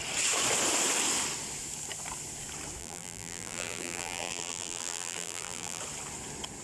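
Small sea waves washing in shallow water at the shore, with two louder swells of surf a few seconds apart, and some wind on the microphone.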